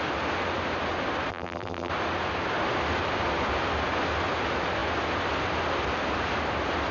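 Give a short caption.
Sea water and wind rushing past a destroyer under way at speed: a steady rush of water and spray with a low rumble beneath.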